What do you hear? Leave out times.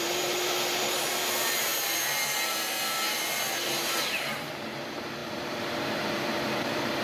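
DeWalt DW715 12-inch chop saw (compound miter saw) running continuously while slicing a series of closely spaced kerfs into a laminate flooring plank to notch it out.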